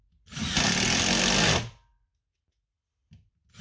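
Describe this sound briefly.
Ryobi cordless impact driver driving screws into wood.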